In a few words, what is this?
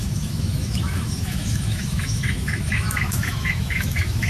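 bird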